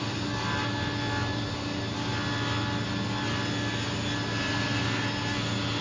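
Steady machine hum with a few held tones over a low rumble: background drone of workshop machinery or ventilation.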